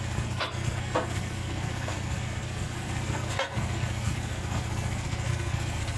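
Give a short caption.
Band sawmill's drive engine running steadily, not cutting.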